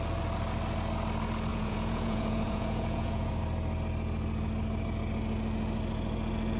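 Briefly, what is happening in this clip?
A John Deere farm tractor's engine idling steadily.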